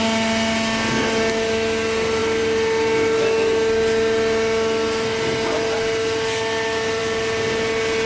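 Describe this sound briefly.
Hydraulic baler's electric motor and hydraulic pump running.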